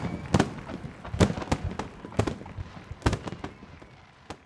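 Fireworks going off: a string of sharp bangs and crackles that come less often and grow fainter, fading away near the end.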